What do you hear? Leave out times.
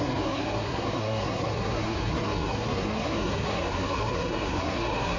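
Boeing 767-300 freighter's twin jet engines running steadily as it taxis.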